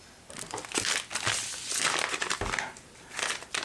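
Plastic soft-bait packs crinkling as they are handled and swapped in the hands. Irregular crackling starts about half a second in and dips briefly around the three-second mark.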